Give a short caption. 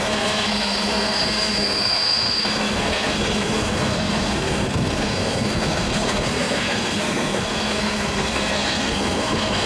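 BNSF coal train's freight cars rolling past close by: a steady, loud rumble of steel wheels on the rails.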